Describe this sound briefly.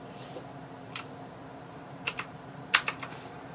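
Keys of a Maxtill Tron G610K mechanical keyboard clacking.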